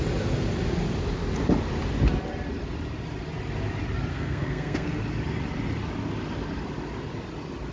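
Steady low vehicle rumble, with two sharp clicks about two seconds in, half a second apart, as the Honda CR-V's front door is unlatched and swung open.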